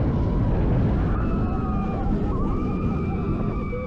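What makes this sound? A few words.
screaming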